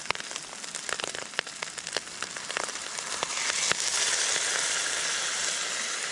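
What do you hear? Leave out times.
Hot water poured from a thermos into a hot, oily wok of fried rice.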